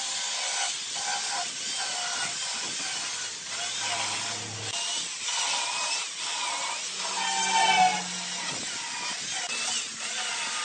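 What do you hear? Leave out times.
Corded electric chainsaw cutting into a hardwood stump, its motor whine shifting in pitch as the chain bites and eases off, with short dips between cuts.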